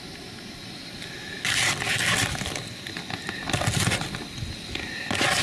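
Chopped green onions being shaken out and scattered onto a slice of bread, in three short bursts of light noise about a second and a half apart.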